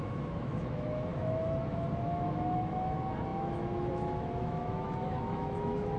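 Bombardier Talent electric multiple unit's traction motors whining and rising slowly in pitch as the train accelerates away from a station, over a steady rumble of the train running.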